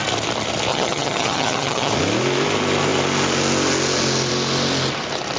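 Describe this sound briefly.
A Top Fuel dragster's supercharged, nitromethane-burning V8 runs with a loud, rough rumble.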